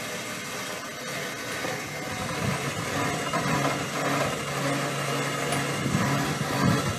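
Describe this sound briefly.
An engine running steadily under a wide hiss, holding a constant hum.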